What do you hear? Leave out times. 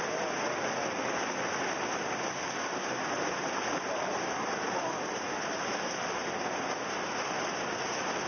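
Puffed corn snack extrusion line running: a loud, steady, even machine noise with no breaks or rhythm.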